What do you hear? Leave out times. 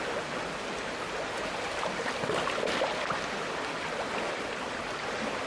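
Flowing river water rushing steadily, with a few brief knocks from handling gear at the bank.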